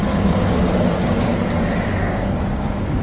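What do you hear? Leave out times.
Battery-electric stand-up forklift unloading a crated pallet from a cargo van.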